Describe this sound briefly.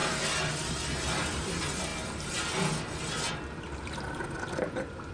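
Fabric being handled and cut with scissors on a table.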